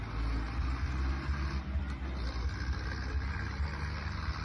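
Zetor 7211 tractor's diesel engine running as it drives a slalom course, a steady low engine sound with wind buffeting the microphone.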